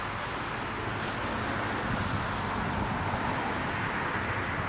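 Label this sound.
wind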